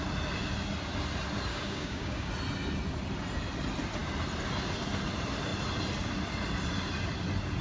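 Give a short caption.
Double-stack intermodal freight cars rolling past close by: a steady rumble of steel wheels on the rails, with wavering high wheel squeal running over it.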